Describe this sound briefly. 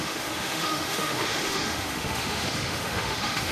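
Intermodal freight cars, double-stack well cars and trailer flatcars, rolling steadily past at speed: steel wheels rumbling and clacking over the rail.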